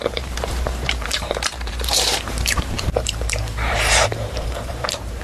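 Close-miked chewing of a warm flaky pastry with a soft mochi filling: a run of bites and short mouth clicks.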